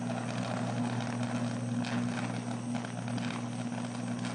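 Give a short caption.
Pole-mounted utility transformer arcing after a fault: a steady low electrical buzz with continuous crackling and sizzling from the arc.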